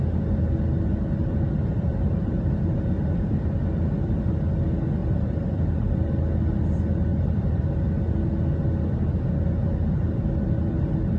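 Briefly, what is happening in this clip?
Jet airliner's engines and airflow heard from inside the cabin in flight: a loud, steady rumble with a few constant hums, unchanging throughout.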